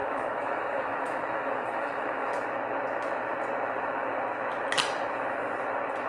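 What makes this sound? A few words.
radio static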